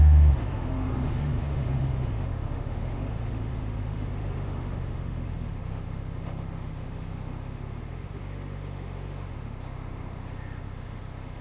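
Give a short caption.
Motorcycle engine heard from the rider's seat while riding through traffic.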